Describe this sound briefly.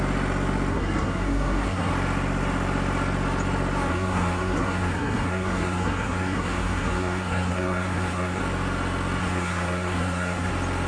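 Tractor engine running steadily as the tractor, with its front-end loader, drives across the yard.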